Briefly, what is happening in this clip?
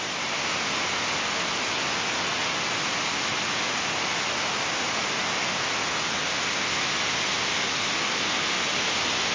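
Small, wide waterfalls and shallow cascades of a mountain stream pouring over flat bedrock.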